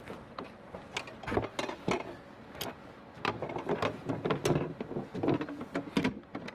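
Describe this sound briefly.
A folding camp table being unfolded and set up and cooking gear being handled: irregular clicks, knocks and clatter.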